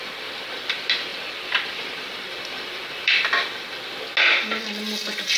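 Metal utensils clinking and knocking against an aluminium cooking pot: a few light clicks, then two loud clanks about three and four seconds in. Under them runs a faint steady hiss of whole spices frying in a little oil.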